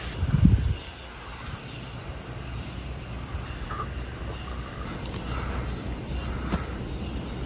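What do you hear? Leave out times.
Steady, faint, high-pitched chorus of insects in summer foliage.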